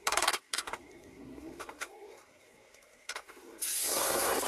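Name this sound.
angle grinder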